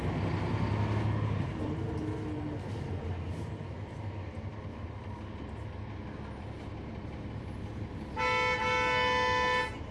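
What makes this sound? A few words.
bus engine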